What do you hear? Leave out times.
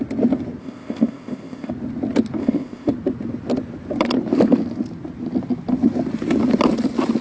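Dry branches and brush crackling and rustling close to the microphone as someone moves and shifts about in a brush pile, with scattered sharp snaps.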